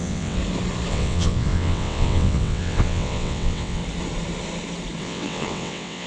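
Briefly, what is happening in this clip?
Wind rushing over the microphone, a steady noisy hiss.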